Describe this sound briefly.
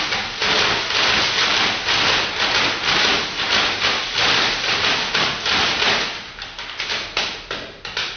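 Brown paper bags played as percussion by a quartet: dense, rhythmic crinkling, rustling and tapping of the paper in crisp strokes.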